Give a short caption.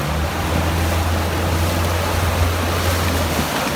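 Wind buffeting the microphone and choppy water rushing past a moving rigid inflatable boat, under the low, steady hum of its outboard motor.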